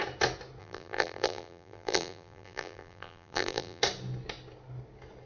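Light, irregular clicks and taps, about a dozen, from hands handling the wires and connectors on a battery BMS board.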